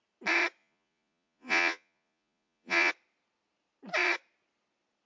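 Echo Timber duck call blown as five single quacks, evenly spaced about a second apart, each note short and cut off with a hard ending made with the tongue.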